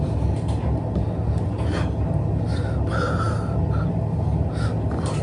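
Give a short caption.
Steady low room hum with a man's breathing and small mouth and hand noises as he signs, heard as short scattered breaths and soft clicks.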